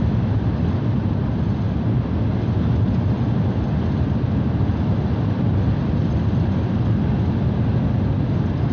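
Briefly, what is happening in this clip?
Steady low rumble of road and engine noise inside a vehicle cruising at motorway speed.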